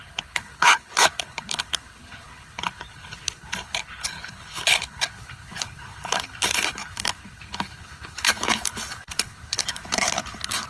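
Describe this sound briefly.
Scissors cutting through a thin plastic soda bottle.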